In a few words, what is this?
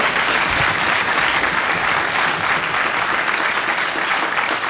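crowd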